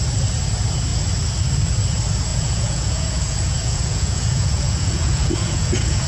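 Steady high-pitched chorus of insects in the trees, over a low steady rumble, with a few faint clicks near the end.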